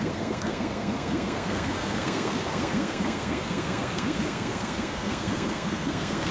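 Shallow water gurgling and lapping: a steady wash with many quick rising gurgles, several a second.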